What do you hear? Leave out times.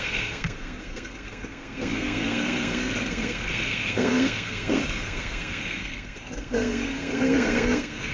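Dirt bike engine revving up and down again and again as it rides a rough woods trail, with knocks and clatter from the bike over the terrain.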